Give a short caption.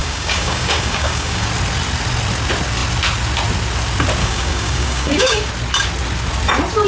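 Tomato, onion and garlic sizzling in hot oil in a nonstick frying pan. A cooking utensil stirs and scrapes against the pan in irregular clicks and taps.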